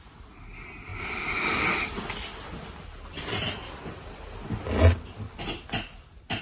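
A person's drawn-out shout of excitement, then several sharp knocks and bumps from the phone camera being handled and tipped over, the loudest about four and a half seconds in.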